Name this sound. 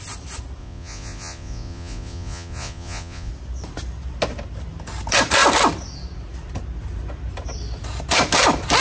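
metal tools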